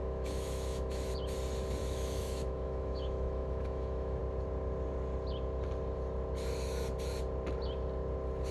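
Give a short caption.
Air-fed HVLP paint spray gun hissing as it sprays black acrylic enamel onto steel wheels.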